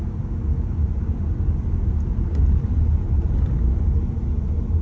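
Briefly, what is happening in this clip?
A moving vehicle's steady low rumble, with a few faint clicks and knocks over it.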